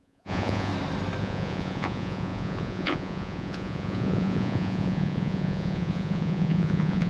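A car driving on a gravel road, heard from inside the cabin: steady engine hum and tyre rumble that cut in suddenly about half a second in, with a few sharp knocks from the road about one, two and three seconds in.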